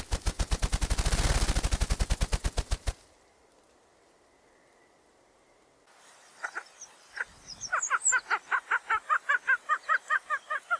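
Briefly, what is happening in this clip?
Ruffed grouse drumming.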